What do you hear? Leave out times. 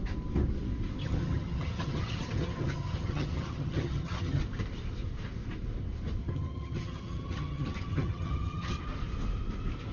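Underground station sound around a driverless U-Bahn train standing at the platform: a steady low rumble with scattered clicks and knocks.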